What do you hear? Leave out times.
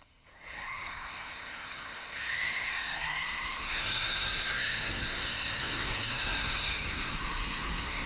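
Brushless electric motor and spur gear of a Traxxas E-Revo 1/10 RC truck (Hobbywing 2200kv motor, 23/54 gearing) whining as the truck accelerates.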